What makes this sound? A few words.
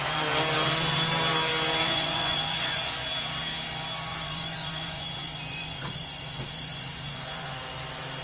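quadcopter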